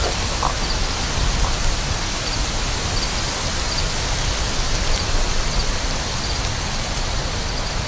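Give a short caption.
Outdoor field ambience built in sections.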